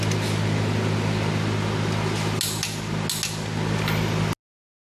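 Sharp metallic clicks, four of them between about two and a half and three and a half seconds in, from a torque wrench being pulled on cylinder-head bolts during the first 75 stage of the torque sequence. A steady low hum runs underneath. All sound cuts out abruptly about four and a half seconds in.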